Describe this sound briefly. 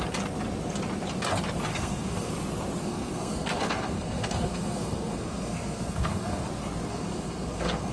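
JCB backhoe loader's diesel engine running steadily under load as its rear bucket digs into hillside soil and rock, with scattered sharp knocks and clatters of the bucket striking stones.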